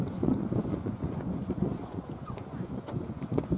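Wind buffeting the microphone: an irregular low rumble with uneven gusting thumps.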